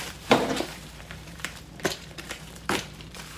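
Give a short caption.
Plastic packaging crinkling and tearing as it is unwrapped by hand, an irregular crackle with a few louder rips.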